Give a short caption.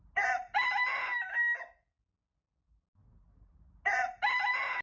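Chickens calling in a string of short cuts.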